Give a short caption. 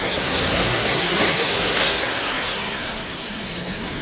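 Ocean surf washing over a rocky shore.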